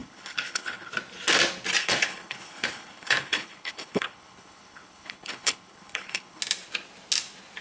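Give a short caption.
Small flat-blade screwdriver prying a 40-pin Ferranti ULA chip up out of its socket: irregular clicks and taps of metal on the chip and socket.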